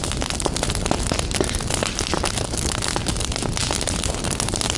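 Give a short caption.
Wood fire crackling: frequent irregular small pops and snaps of burning logs over a faint hiss.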